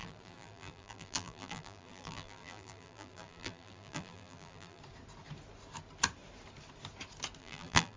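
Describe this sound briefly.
Small scattered clicks and taps of plastic and metal as hands fit a connector onto a laptop's IDE hard drive and handle the drive in its bay.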